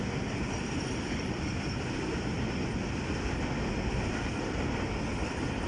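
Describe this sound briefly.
A long freight train of covered goods wagons running past fast, a steady loud rumble and clatter of wheels on the rails.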